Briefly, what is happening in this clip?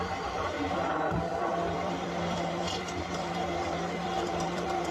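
Corded immersion blender running steadily with its blades down in a glass mason jar, blending blueberries, yogurt and milk into a thick smoothie.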